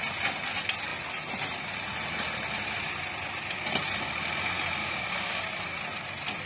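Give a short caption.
Sonalika DI-47 RX tractor's diesel engine working hard as it pulls a fully loaded trolley.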